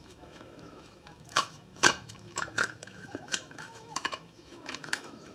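Light plastic clicks and knocks, irregularly spaced, as a yellow 110V site plug and socket with clear plastic bodies and a hinged lid are handled and turned in the hands.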